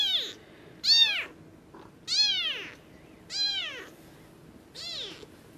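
Very young kittens mewing: five high-pitched calls, each rising and then falling in pitch, a little over a second apart.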